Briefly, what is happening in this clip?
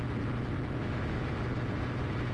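Aerolite 103 ultralight's engine and propeller running steadily at cruise power in flight, an even, unbroken drone.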